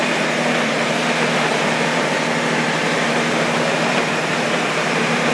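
Boat engine running steadily with a low hum under a constant rush of wind and water.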